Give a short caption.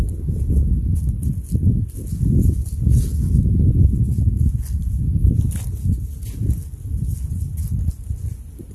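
Footsteps over stone slabs and dry leaves.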